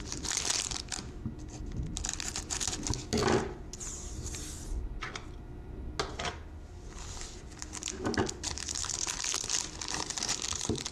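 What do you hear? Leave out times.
Foil wrappers of Panini Certified hockey card packs crinkling in quick, irregular bursts as the packs are cut open with scissors and handled.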